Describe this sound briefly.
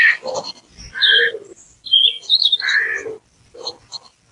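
Stick of charcoal scratching across sketchbook paper in short, uneven strokes.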